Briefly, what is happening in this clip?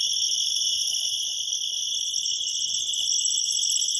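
Insects trilling: a steady, high-pitched chirring.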